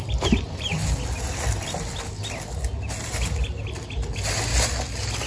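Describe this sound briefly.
A crowd of Pekin ducklings peeping continually, many short calls overlapping.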